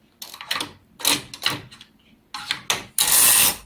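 Metal needles on the needle bed of an Empisal 560KL knitting machine being moved by hand: several short rattling, scraping strokes, the last and loudest about three seconds in.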